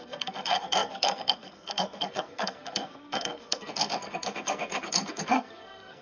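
Flat hand file scraping back and forth across the edge of a small aluminium sheet part clamped in a bench vise, in quick rasping strokes. There is a brief pause midway, and the filing stops about a second before the end.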